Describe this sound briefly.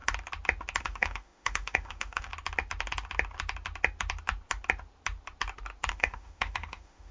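Typing on a modded Epomaker EP84 mechanical keyboard with Akko CS Silver linear switches and Tai-Hao OEM-profile PBT keycaps; the case is dampened with EVA foam and tape, and the stabilizers have the Plumber's mod.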